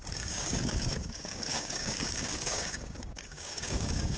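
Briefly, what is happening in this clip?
Faction skis scraping and carving over firm packed snow at speed.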